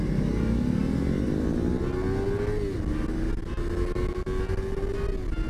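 Kawasaki Ninja sport bike's engine accelerating away: the note climbs for about three seconds, drops as the rider shifts up, then holds nearly steady with another shift near the end. Wind rushes over the helmet-mounted microphone underneath.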